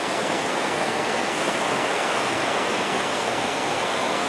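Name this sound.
ocean surf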